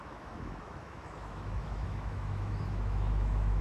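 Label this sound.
vehicle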